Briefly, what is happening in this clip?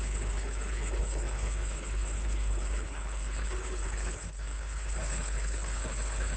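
Marine diesel generator running steadily in a yacht's enclosed engine room, a loud, even drone with a strong low hum.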